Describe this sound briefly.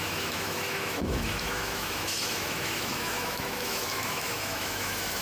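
Coconut tom yum soup simmering in an aluminium wok while a metal ladle stirs it, with liquid sloshing and trickling.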